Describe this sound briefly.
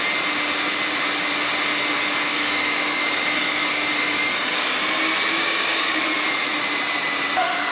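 Electric diamond core drill on a rig stand, running steadily as it wet-bores into a concrete floor. Its motor whine wavers slightly in pitch as the bit cuts.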